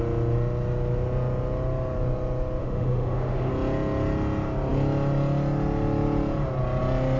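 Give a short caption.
Chevrolet Tracker 4x4's engine pulling through soft dune sand, heard from inside the cabin.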